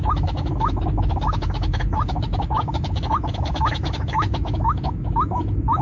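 White-breasted waterhen (ruak-ruak) calling: a short rising note repeated about twice a second, over a low background rumble.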